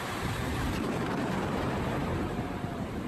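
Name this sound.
rainstorm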